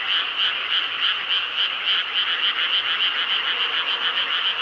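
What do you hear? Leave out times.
A dense chorus of many frogs calling at once.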